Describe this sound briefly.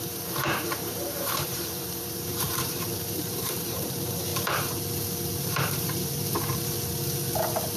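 Diced red bell pepper frying in a nonstick pan.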